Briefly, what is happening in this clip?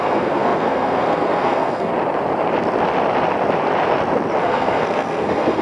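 Steady wind rushing over the microphone, mixed with the distant outboard motor of a Skeeter ZX190 bass boat running at speed across the water.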